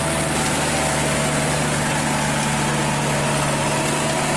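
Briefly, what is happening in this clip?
Kubota L5018 tractor's diesel engine running steadily while it drives a Maschio rotary tiller through wet paddy mud.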